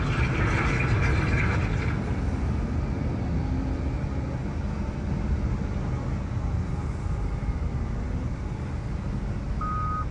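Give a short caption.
Develon DL420 wheel loader's diesel engine running.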